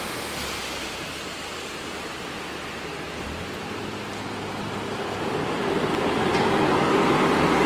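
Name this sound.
rain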